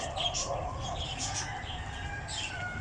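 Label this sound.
rooster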